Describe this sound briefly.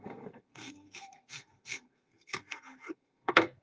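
Kitchen knife cutting and peeling a white onion on a wooden cutting board: scraping of the papery skin and irregular knocks of the blade on the wood.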